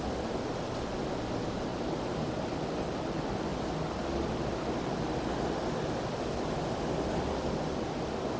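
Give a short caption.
MTR Light Rail trains running through the station, a steady rumble of wheels and motors.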